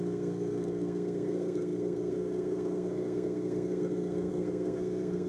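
Portable fire-sport pump's engine idling steadily at one constant speed while the team waits for the start.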